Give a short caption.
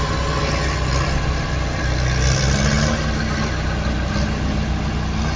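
All-terrain vehicle's engine running under load while crawling up a grassy gully.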